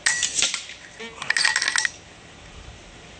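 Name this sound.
air rifle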